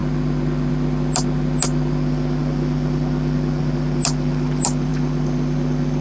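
Computer mouse clicks: two about half a second apart, then two more a couple of seconds later.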